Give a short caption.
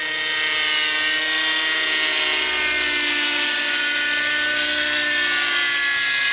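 Thunder Tiger 30 nitro RC helicopter in flight: its glow engine and rotors make a steady, high, many-toned whine whose pitch drifts slowly up and down as it manoeuvres.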